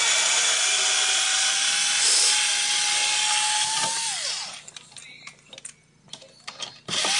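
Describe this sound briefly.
Black & Decker lithium-ion cordless drill driving screws out of a wooden crate.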